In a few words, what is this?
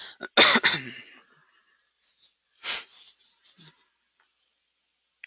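cough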